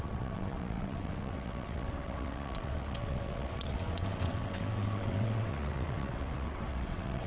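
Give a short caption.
Steady rumble of street traffic and running vehicle engines.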